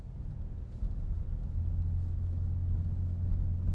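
Car engine pulling up a steep hill, heard from inside the cabin as a low steady drone with road rumble. It grows louder about a second in as the car accelerates on the climb.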